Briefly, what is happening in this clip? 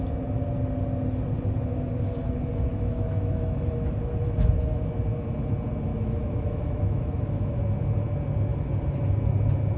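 Inside the cabin of a JR East E657-series limited express train braking into a station: a low running rumble, with a whine from the traction motors that slowly falls in pitch as the train slows.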